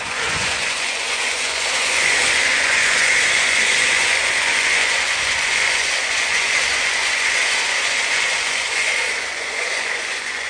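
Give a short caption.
Tractor PTO-driven concrete mixer drum turning with gravel tumbling and rattling inside it, over the tractor engine running.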